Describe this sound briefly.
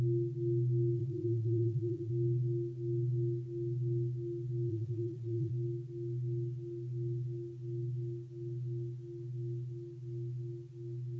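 A struck meditation bowl bell ringing out.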